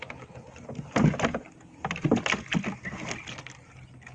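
A few knocks and handling noises in a small boat while a fish trap is worked, the loudest strokes about a second in and about two and a half seconds in.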